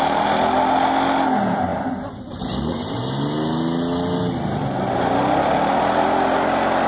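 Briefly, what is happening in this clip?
Pickup truck engines, a stock 4.9L inline six and a built 350 small-block Chevy V8, revving hard under load in a tug of war, with tyres spinning and smoking on the pavement.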